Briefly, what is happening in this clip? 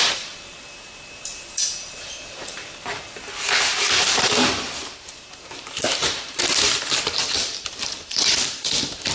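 A taped cardboard shipping box being opened by hand: packing tape ripping and cardboard crackling and scraping in irregular bursts.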